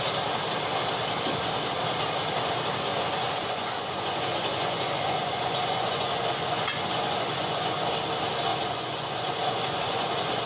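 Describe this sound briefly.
Hand hammer striking steel hydraulic-jack parts.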